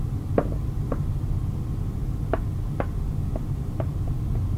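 Light, scattered clicks and taps of a small wooden figure being handled and set down on a model mountain, over a faint steady low hum.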